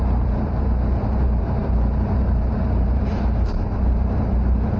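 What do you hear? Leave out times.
Large machinery running with a loud, steady, low drone and a deep, unchanging hum. A few faint ticks sound now and then.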